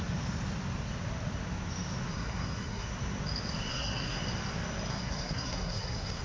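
Steady low rumble of traffic on the flyover overhead. From about halfway through, insects chirp thinly and high.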